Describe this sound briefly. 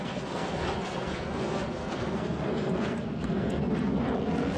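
F-16 Fighting Falcon's single jet engine passing overhead.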